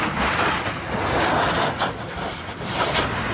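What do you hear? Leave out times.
Lava fountains from a Kilauea East Rift Zone fissure eruption: a loud continuous rushing noise of gas and lava jetting from the vent, with irregular sharper bursts as spatter is thrown out.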